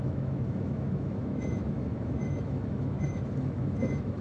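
Steady road and engine rumble inside a car's cabin at highway speed. About one and a half seconds in, the car's warning chime starts beeping, short beeps a little under a second apart, and keeps on.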